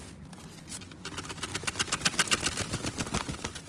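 Plastic packaging wrap crinkling and rustling as it is handled, a dense run of rapid crackles starting about a second in.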